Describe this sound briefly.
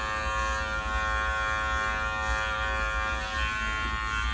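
Electric dog-grooming clippers with a #10 blade, running with a steady hum while clipping a puppy's coat.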